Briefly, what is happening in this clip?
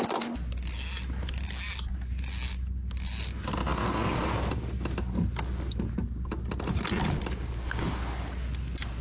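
Spinning reel cranked steadily to bring in a hooked fish, its gears giving a steady whirr that sags slightly in pitch, with sharp knocks from the gear.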